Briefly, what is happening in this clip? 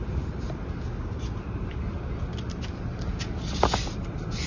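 Black Diamond aluminium trekking pole being handled and adjusted: a few scattered sharp clicks from its lever lock and pole parts.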